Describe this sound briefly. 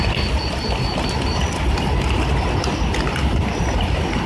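Light drizzling rain: an even hiss with scattered clicks.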